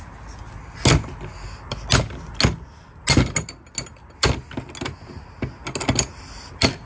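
Steel crowbar hooked through a padlock's shackle being jerked and levered against the hasp of a wooden shed door: a string of sharp metal clanks and knocks at uneven intervals, with smaller rattles between them.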